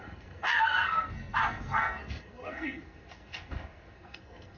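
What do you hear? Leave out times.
Dog barking several times.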